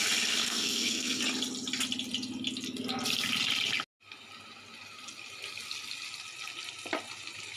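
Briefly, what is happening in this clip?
Potato chunks sizzling as they fry in hot oil in a steel kadai: a loud hiss as they go in.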